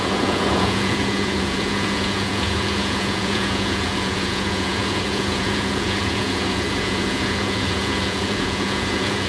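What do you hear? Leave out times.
Washing machine running with a steady motor hum.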